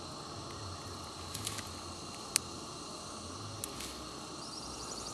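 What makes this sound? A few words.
insects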